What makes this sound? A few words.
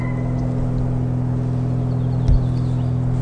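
turkey call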